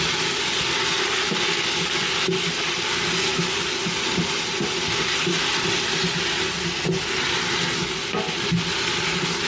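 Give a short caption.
Tomatoes, zucchini and onions sizzling in hot oil in an Instant Pot's stainless steel inner pot on sauté, stirred with a wooden spoon that knocks and scrapes against the pot now and then.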